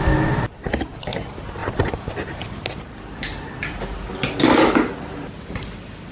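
A steady hiss that cuts off abruptly under half a second in, then a person handling things: scattered light clicks and short rustles, with one louder rustle about four and a half seconds in.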